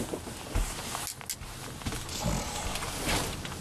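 Rustling and light knocks of a person settling into a seat at a table, with two sharp clicks in quick succession about a second and a quarter in.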